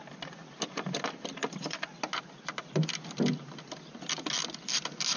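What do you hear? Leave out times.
A socket ratchet clicking as it loosens the bolts holding the ignition coil pack on a 2004 Dodge Neon's 2.0 L engine.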